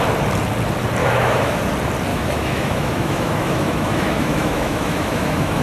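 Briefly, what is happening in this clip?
Shallow stream water running steadily.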